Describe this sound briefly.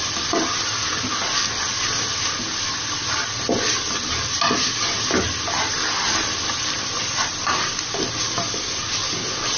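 Spiced onion-tomato masala sizzling as it fries in oil in an aluminium pressure cooker.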